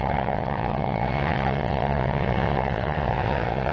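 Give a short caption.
Aircraft engines running loud and steady.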